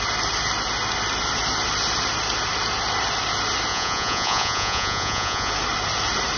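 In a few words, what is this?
gas burner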